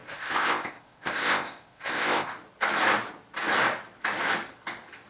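Six rhythmic rubbing strokes, a little under a second apart.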